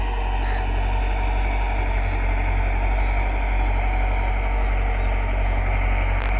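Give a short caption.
Massey Ferguson 375 diesel tractor engine running steadily under load while it drives a rotavator through the soil.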